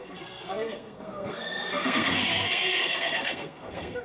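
A horse whinnying: one long, high, quavering call of about two seconds, starting about one and a half seconds in.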